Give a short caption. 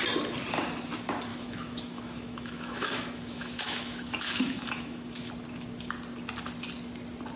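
Crab being eaten by hand: mud crab shell cracked and picked apart and the meat chewed, heard as scattered short crunches and clicks at irregular intervals. A faint steady hum runs underneath.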